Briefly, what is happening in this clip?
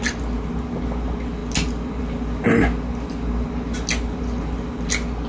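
A person chewing a mouthful of bulgogi and rice, with scattered small wet mouth clicks and smacks.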